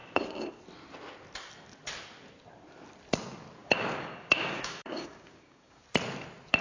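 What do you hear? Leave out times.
A hand stone pounding kezwan (terebinth) berries on a flat stone slab.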